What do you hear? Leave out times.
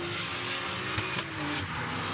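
Drift cars sliding round the circuit, their engines revving up and down over tyre squeal.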